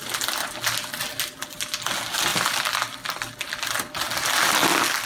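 Plastic mailer bag crinkling and crackling in quick small clicks as fingers pick and tug at its sealed tab, with a louder rustle near the end.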